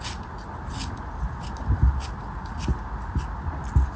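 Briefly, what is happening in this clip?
Craft knife blade cutting and scraping through packed kinetic sand, which crumbles away: soft, irregular gritty crunches and scratches over a faint steady hiss.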